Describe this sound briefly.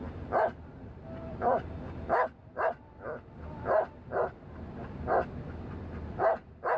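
Belgian Malinois singing.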